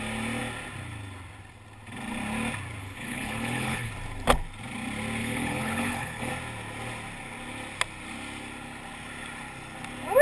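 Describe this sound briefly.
ATV engine running and revving up and down as the quad is ridden over dirt.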